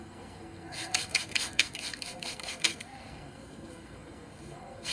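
A brush dragged through wet, curly Nadula hair extensions in quick strokes, about four or five a second for around two seconds, then a pause and a few more strokes near the end.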